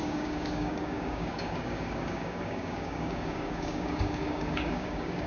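Steady hum of a room appliance such as a fan or air conditioner, with a few faint clicks of a plastic spoon against a glass.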